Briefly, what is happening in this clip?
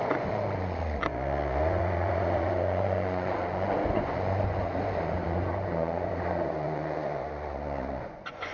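Off-road 4x4 engines working in deep mud.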